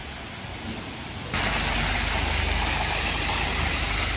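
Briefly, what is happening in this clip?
Steady outdoor street noise.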